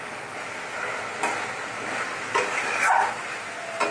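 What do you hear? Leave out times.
Amodi fish pieces sizzling in onion-garlic masala in a metal kadai as a spatula stirs them, with sharp knocks and scrapes of the spatula against the pan.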